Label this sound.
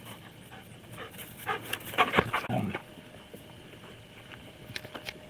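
dog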